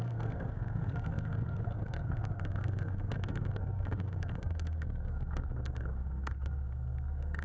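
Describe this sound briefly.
Quad (ATV) engine heard from on board.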